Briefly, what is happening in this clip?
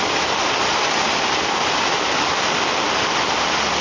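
Heavy rain falling steadily on a wet street, a dense even hiss.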